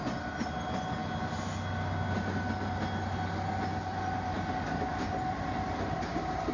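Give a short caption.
Class 66 diesel locomotive's EMD two-stroke V12 engine running as it hauls a freight train past, with the rumble and rattle of locomotive and wagon wheels on the track.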